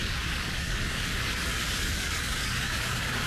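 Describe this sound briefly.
A car approaching on a wet, snowy street.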